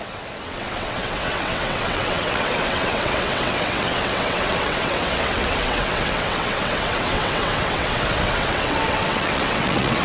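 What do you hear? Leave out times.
Torrent of floodwater rushing through a street, a steady rushing noise.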